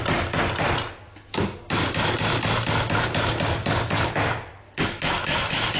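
A hammer driving panel pins into a pine board: quick, even taps, about five a second, in three runs with two short pauses between them.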